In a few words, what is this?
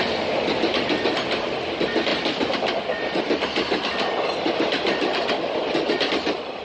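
train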